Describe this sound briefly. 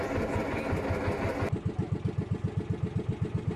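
Engine of a motorized outrigger boat (bangka) running at low speed with an even, fast putter.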